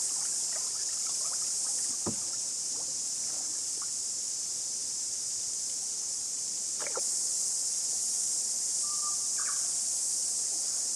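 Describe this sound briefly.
Steady high-pitched insect chorus from the bush.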